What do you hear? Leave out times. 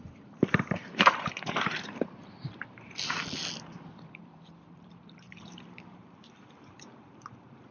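A hooked trout splashing at the water's surface in irregular bursts while being played on a fly rod.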